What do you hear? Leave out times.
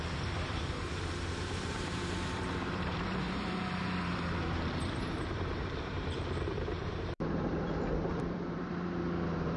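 Caterpillar D4 bulldozer's diesel engine running steadily under load as the dozer pushes dirt and gravel to grade a soft road.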